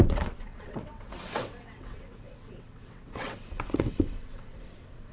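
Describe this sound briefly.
Hands handling a trading-card box and its shrink-wrapped contents: cardboard rubbing and tapping, and plastic wrap crinkling and tearing in irregular bursts, with a few sharp ticks.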